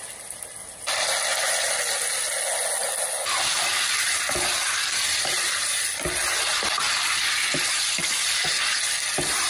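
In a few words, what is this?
pan cooking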